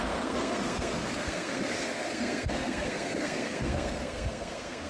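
Water rushing and churning out of the aqueduct's gate outlet, a steady wash of noise, with a few soft low thumps.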